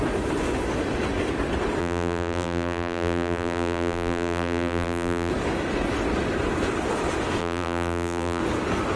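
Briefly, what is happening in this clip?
Freight cars rolling steadily past: a continuous, even rumble and clickety-clack of steel wheels on rail from a long mixed train of boxcars, flatcars and tank cars.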